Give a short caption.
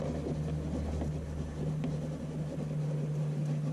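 Soft HB graphite pencil scratching continuously across paper as looping handwriting is scribbled over earlier lines, with small ticks as the lead catches.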